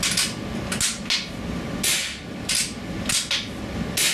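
A QB78 Deluxe .22 CO2 air rifle converted to regulated 850 psi tank air being fired, mixed with the clicks of working its bolt between shots. The result is a run of about eight sharp cracks and clicks in under five seconds, unevenly spaced, the loudest about two seconds in.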